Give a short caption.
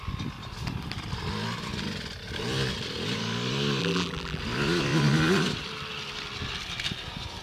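Yamaha 125 cc dirt bike engine running and revving as the bike rides across ice.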